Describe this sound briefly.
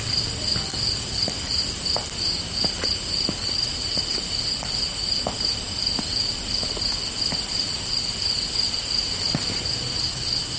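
Crickets chirping in a steady, pulsing high trill, with a few faint scattered taps.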